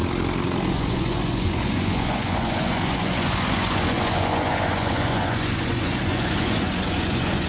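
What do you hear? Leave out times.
Propeller airplane engine drone, steady and strong as the plane flies in toward the microphone.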